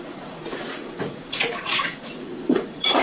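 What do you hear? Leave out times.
Wet clay and water being handled on a turning potter's wheel: a faint steady low hum.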